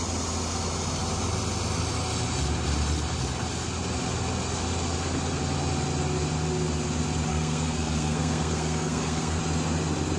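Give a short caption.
Heavy diesel engines running steadily: a Cat E120B hydraulic excavator's engine close by, with six-wheel dump trucks driving on the site.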